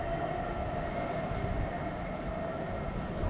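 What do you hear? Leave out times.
Southend Pier electric train giving off a steady high whine from its drive or electrics, over a low rumble.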